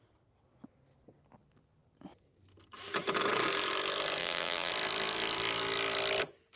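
Cordless drill driving a screw into a wooden board: after a few faint clicks, the motor whines steadily for about three and a half seconds, stops, then gives one short second burst.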